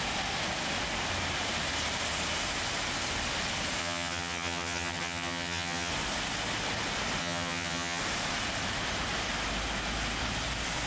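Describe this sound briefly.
Rain and road traffic on a wet road: a steady hiss of rain and tyres on the wet surface, with the low rumble of passing vehicles' engines swelling and fading underneath.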